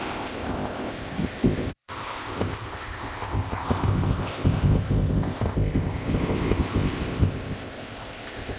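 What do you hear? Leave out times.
Wind buffeting the microphone and water rushing past a jet ski under way, in heavy low gusts.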